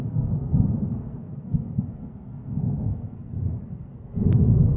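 Thunder rumbling and rolling, swelling again about four and a half seconds in with a single sharp crack.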